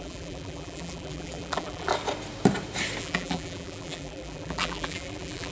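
Hands handling grey chipboard pieces and a glue tube on a tabletop: scattered light taps, scrapes and rustles from about half a second in to near the end, with one sharper knock about two and a half seconds in.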